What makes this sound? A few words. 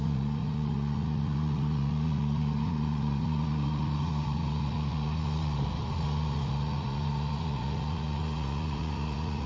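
tractor engine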